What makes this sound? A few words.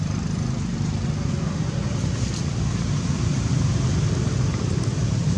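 motorbike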